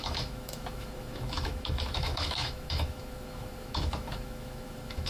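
Typing on a computer keyboard: irregular runs of keystrokes, busiest about one and a half to two and a half seconds in, over a faint steady hum.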